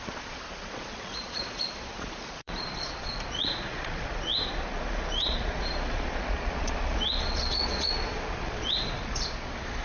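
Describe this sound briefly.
A small woodland bird calling: a few thin high notes.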